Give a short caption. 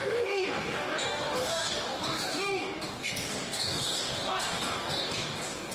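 A basketball dribbled on a hardwood gym floor during play, with sneakers squeaking and players calling out, in a large gym.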